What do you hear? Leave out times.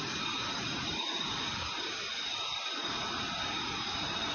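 F-35B Lightning II's Pratt & Whitney F135 jet engine running at ground idle: a steady rushing hiss with high, steady turbine whine tones.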